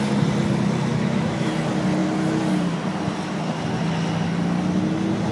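Diesel semi-truck engine running under load with a steady low hum whose pitch drifts slowly, as the truck on rubber tandem-axle tracks pulls its trailer through deep mud.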